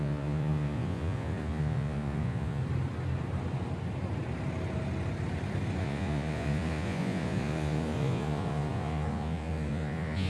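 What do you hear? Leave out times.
Road traffic running steadily, a low rumble of passing cars.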